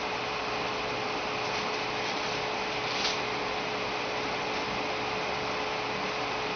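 Steady whirring hiss with a constant hum held at one pitch, even in level throughout, typical of a fan or small machine running.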